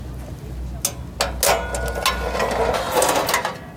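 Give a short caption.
Scattered light clicks and knocks of stainless-steel rocket-stove parts being handled with a gloved hand, with brief rubbing and scraping between them.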